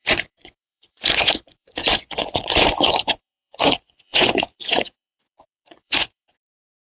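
Foil wrapper of a Panini Absolute Football jumbo pack crinkling and tearing as it is ripped open by hand, in a series of short crackly bursts, the loudest a little after two and four seconds in.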